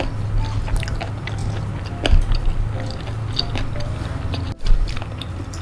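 Close-miked chewing of a mouthful of spicy boneless chicken feet: a run of wet mouth clicks and smacks over a low steady hum.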